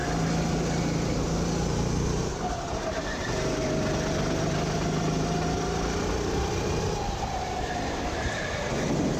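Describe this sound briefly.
Sodi RT8 rental kart's engine heard onboard at racing speed. The revs climb and fall over and over as the kart accelerates out of corners and lifts or brakes into the next ones.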